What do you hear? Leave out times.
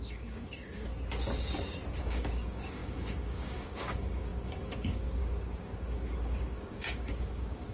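Metal tongs and utensils clinking and knocking against stainless steel pans on a stovetop: a handful of sharp clicks.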